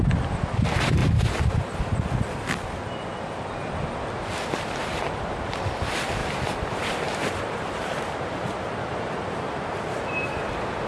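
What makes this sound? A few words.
rustling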